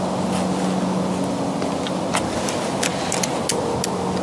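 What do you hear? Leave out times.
Steady low rumble of distant road traffic with a faint hum.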